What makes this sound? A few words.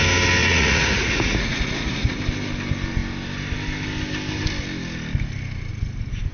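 snowmobile engine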